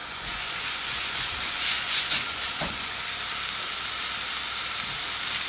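Spice-rubbed skirt steaks sizzling on a smoking-hot ridged cast-iron grill pan, a steady high hiss. It swells into a louder burst about one and a half seconds in as the second steak goes down on the pan, with a small knock shortly after.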